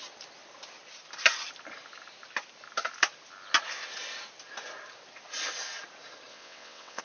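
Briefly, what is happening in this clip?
Metal spoons clinking and scraping against steel plates during a meal, in irregular short clinks with a few longer scrapes.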